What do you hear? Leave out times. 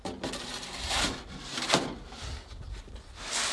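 Pizza peel scraping and knocking against the baking stone of an Ooni 3 pizza oven as the pizza is slid and turned: a few sharp knocks among rasping scrapes.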